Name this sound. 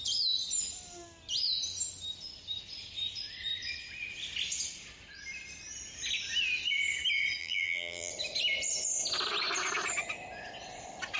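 birds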